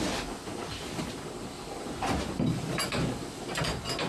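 Wooden knocks and clicks as a steamed oak rib is pressed against the planking of a clinker dinghy and clamped in place, with a cluster of sharp knocks in the second half.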